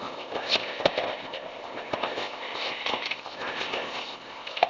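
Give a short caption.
Irregular clattering, with sharp knocks and clicks at uneven intervals over a rough noisy rustle.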